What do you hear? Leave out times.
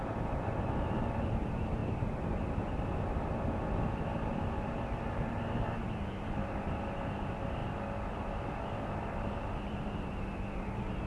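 Yamaha MT-15's 155 cc single-cylinder engine heard from the rider's seat at road speed, under heavy wind rush on the microphone.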